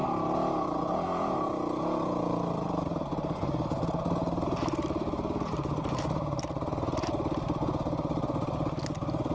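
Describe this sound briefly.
Yamaha WR250F's single-cylinder four-stroke engine, its revs rising and falling over and over as the dirt bike is worked slowly over rocks at low speed.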